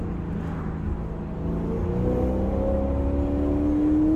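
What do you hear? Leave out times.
Stage 3 tuned Audi S6 heard from inside the cabin while driving, its engine note rising and falling with speed over a steady low rumble.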